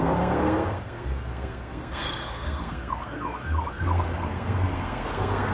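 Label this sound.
car traffic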